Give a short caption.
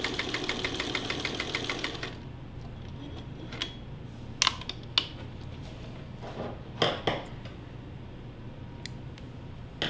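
1952 Singer 301 sewing machine stitching a test seam.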